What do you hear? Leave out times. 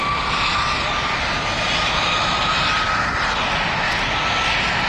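Airbus A330-343's Rolls-Royce Trent 700 turbofans spooling up for takeoff.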